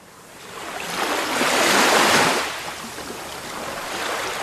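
Waves washing in over a rocky shore: one swell of surf that builds and peaks about one and a half seconds in, then fades, followed by a softer second wash near the end.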